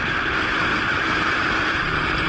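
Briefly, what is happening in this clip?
WISSOTA modified dirt-track race car's V8 engine heard from on board under racing load.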